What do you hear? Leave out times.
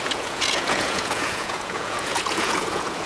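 Sea water sloshing and splashing against shore rocks as a hooked red sea bream is drawn to the surface and netted, with scattered short sharp splashes and clicks.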